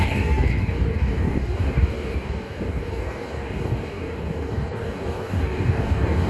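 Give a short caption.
Pesa Elf electric multiple unit pulling away.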